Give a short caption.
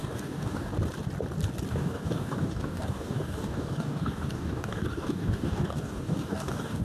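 Geothermal mud pots bubbling and spattering: a dense, continuous crackle of small pops as gas bursts through the mud.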